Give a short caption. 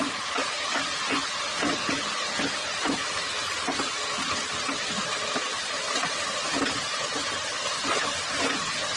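Kitchen knife slicing a zucchini and knocking on the cutting board.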